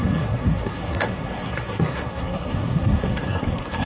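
Footfalls of people running on grass over a low rumble of wind on the microphone, with a few sharp knocks, the clearest about two seconds in.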